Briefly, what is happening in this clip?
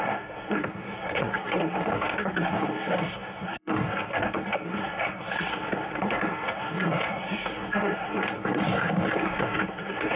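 Sewer inspection camera being pushed along a drain line: a continuous clattering and scraping from the push cable and camera head, broken by a few short pauses.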